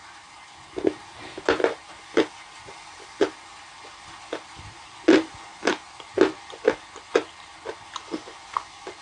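Biting into and chewing a piece of blue Uzbek edible clay: irregular crisp crunches, roughly one or two a second, the loudest about five seconds in, then growing fainter toward the end as the clay breaks down.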